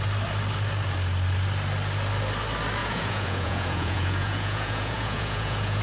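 Motorboat engine running steadily at cruising speed as a low, even hum, with water rushing along the hull.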